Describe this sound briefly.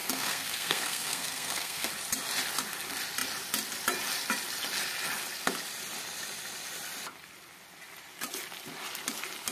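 Chopped flat beans, onions and green chillies sizzling in oil in a stainless-steel kadai, while a steel spatula stirs them, scraping and clicking against the pan.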